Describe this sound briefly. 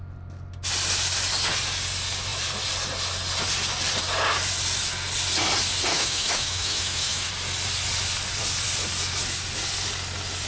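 Compressed air blasting from a blowgun, clearing debris from the Kubota KX040 excavator's radiator cores.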